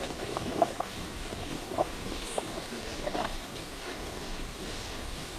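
Dye bath simmering in a steaming pot as a stick stirs it: faint bubbling and scattered small pops, with a short high chirp about two seconds in.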